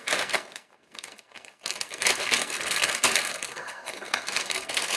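Plastic inner bag of Kellogg's Tresor cereal crinkling as it is handled, with the cereal pillows shifting inside. The crinkling comes in short patches at first, then runs steadily and louder from about two seconds in.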